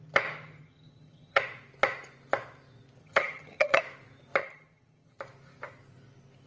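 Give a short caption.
Kitchen knife slicing garlic cloves on a wooden cutting board: about a dozen sharp knocks of the blade on the wood, irregularly spaced.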